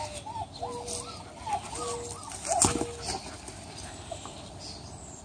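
German shepherd puppies whimpering and squealing in a quick series of short, high rising-and-falling whines over the first three seconds or so, with a sharp knock about three seconds in.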